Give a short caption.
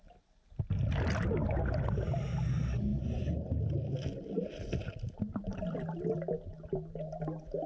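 Scuba regulator heard underwater.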